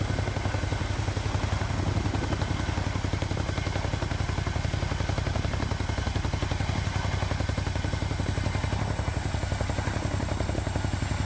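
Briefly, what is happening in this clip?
RAF Boeing Chinook tandem-rotor helicopter hovering low under an underslung load. Its twin rotors thrum steadily under a high, steady turbine whine.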